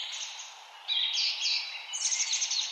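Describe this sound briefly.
A wren singing long, fast songs of high trills and twittering notes, phrase after phrase with short pauses, over a steady background hiss.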